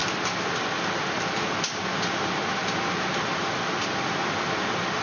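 String mop being pushed back and forth across a tiled floor: a steady swishing hiss with a few light knocks and clicks, one near the end.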